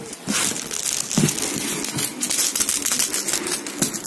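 A hand rubbing and scratching across a pile carpet: a dense, scratchy rustle of many quick scrapes, with one soft knock about one and a half seconds in.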